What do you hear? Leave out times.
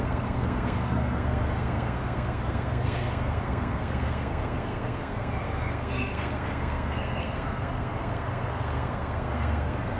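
Steady low engine drone from distant harbour and rail machinery, with small birds chirping in short bursts several times over it.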